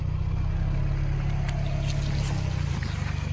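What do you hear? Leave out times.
Car engine running steadily with a low rumble, with a few faint clicks over it.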